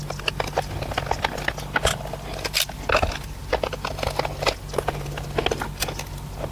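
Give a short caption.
Handling noise from reassembling an opened projector: irregular small clicks, taps and rustles of plastic casing, circuit board and wires as cables and connectors are fitted back in place.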